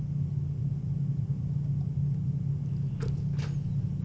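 Steady low hum of background noise picked up by the recording microphone, with two faint brief ticks about three seconds in.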